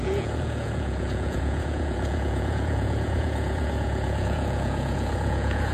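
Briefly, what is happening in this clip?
A motor vehicle's engine running with a steady low hum that grows a little louder.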